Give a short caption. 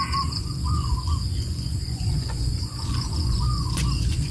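Rural outdoor ambience.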